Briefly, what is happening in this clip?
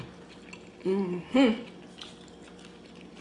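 Close-miked eating of a fried taquito dipped in Alfredo sauce.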